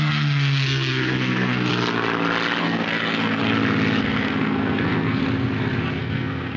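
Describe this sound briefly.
Aircraft engine drone.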